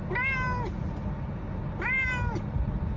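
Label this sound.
cat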